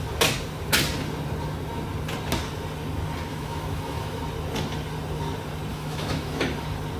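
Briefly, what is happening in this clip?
Plastic push-type retaining clips on a car's plastic engine-bay cover being worked loose with a clip removal tool.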